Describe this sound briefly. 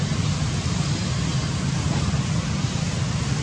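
Steady low rumble with a fainter hiss above it, outdoor background noise.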